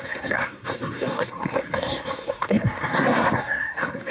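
Alabai puppies crunching and chewing dry kibble, with many quick irregular crunches and clicks and snuffling at the food. The sound is loudest about three seconds in, and there is a faint thin whine near the end.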